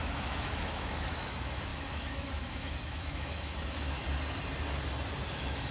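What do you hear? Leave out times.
Freight train rolling past with a steady rumble and rattle of cars on the rails.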